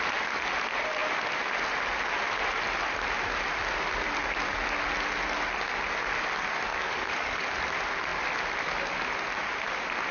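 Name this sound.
applause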